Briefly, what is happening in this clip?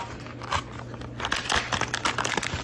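Small hard candies poured in several bursts into a plastic serving platter, rattling against the plastic, with scattered clicks and taps between pours.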